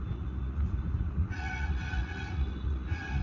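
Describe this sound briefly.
Vehicle horn honking three short times over a steady low rumble of road traffic.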